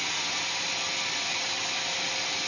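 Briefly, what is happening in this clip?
Homemade band sawmill ripping lengthwise through a huge, thick log. The blade makes a steady, unbroken hiss-whine in the wood over the running motor.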